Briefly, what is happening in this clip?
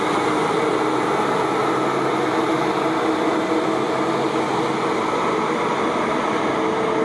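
Rolling rail noise of a train.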